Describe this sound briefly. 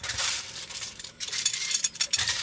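Metal ladle scraping and clinking against an aluminium pan, with repeated irregular clinks, as it stirs and scoops through a pan of stewing broth.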